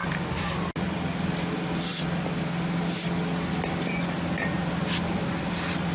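Workshop handling of a small four-stroke generator engine: a few light metallic clicks of a hand tool against the engine, and two short hissing bursts, over a steady low hum.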